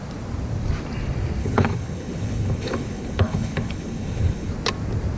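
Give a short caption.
Scattered, irregular knocks and clicks of gear and a landed bass being handled in a plastic fishing kayak, over a low steady rumble.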